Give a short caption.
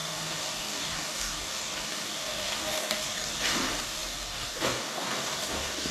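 Leek frying in coconut fat in a pot, a steady sizzle with a few short louder crackles now and then.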